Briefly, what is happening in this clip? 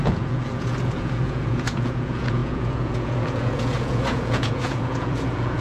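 Steady low hum of running machinery.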